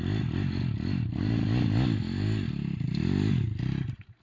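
Stomp Racing 140cc YX pitbike's single-cylinder four-stroke engine revving hard under load on a climb, its pitch repeatedly rising and falling as the throttle is worked. About four seconds in the engine sound cuts off abruptly.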